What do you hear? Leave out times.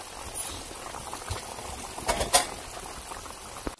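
Fish curry boiling hard in an aluminium kadai, a steady bubbling. A few sharp knocks break in.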